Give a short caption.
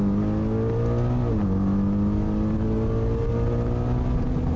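Mitsubishi Lancer Evolution's turbocharged four-cylinder engine heard from inside the cabin, pulling up through the gears with a rising pitch that drops at each upshift.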